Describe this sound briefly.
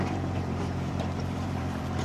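Kubota RTV-X1140 utility vehicle's diesel engine running steadily.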